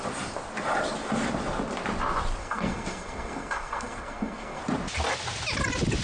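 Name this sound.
electrical cable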